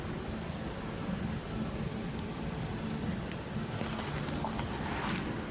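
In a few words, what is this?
cricket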